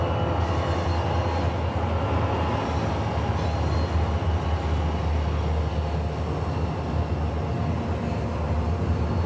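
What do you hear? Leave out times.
Diesel freight train running sound with the steady low rumble of the engines, as a Union Pacific N-scale locomotive lash-up and stack train pass.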